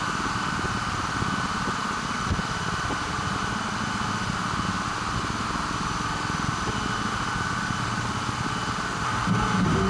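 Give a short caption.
6-watt diode laser engraver on a CNC gantry engraving glass: a steady hiss and hum with a faint high whine.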